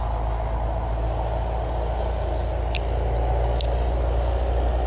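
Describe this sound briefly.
A heavy motor vehicle passing.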